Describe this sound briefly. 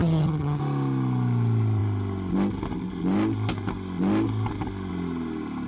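Mini Cooper S John Cooper Works' 2.0-litre turbocharged four-cylinder engine revved again and again while standing still, heard at its centre twin exhaust. Each blip climbs sharply and falls away more slowly, with a few bigger revs, and pops and crackles as the revs drop.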